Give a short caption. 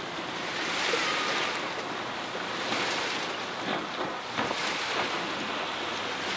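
Wind buffeting the microphone over a steady wash of water, with a motor cruiser's diesel stern-drive engine running at a distance underneath.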